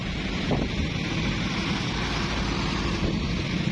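Steady road traffic noise with wind rumbling on the microphone.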